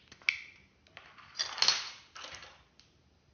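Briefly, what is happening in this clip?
Small plastic containers being handled and opened: a series of light plastic clicks and taps.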